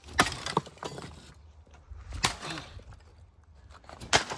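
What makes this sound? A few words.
smashing impact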